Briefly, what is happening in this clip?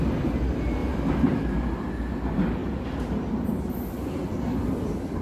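Vienna U-Bahn metro train pulling out of an underground station and running off into the tunnel.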